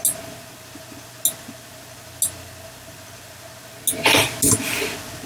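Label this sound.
computer mouse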